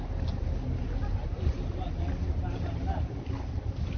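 Wind buffeting the microphone in a low, uneven rumble, with faint voices of passers-by in the background.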